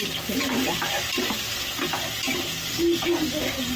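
Sliced onions sizzling in hot oil in a pressure cooker while a spoon stirs and scrapes them around the metal pot, with a few sharp clinks of the spoon against the pot.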